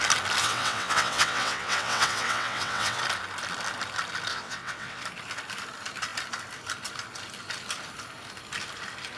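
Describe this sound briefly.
Battery-powered Plarail C12 steam locomotive toy pulling container wagons round plastic track: its small motor and gearbox whirring with a rapid clicking clatter.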